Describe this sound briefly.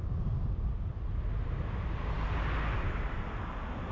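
Steady tyre and wind noise from a Tesla Model Y Long Range electric car driving on the road, a low rumble with no engine note.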